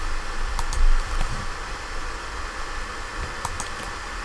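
A few faint, brief clicks over a low steady hum and hiss.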